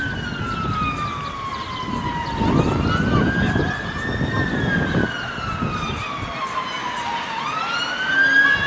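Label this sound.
siren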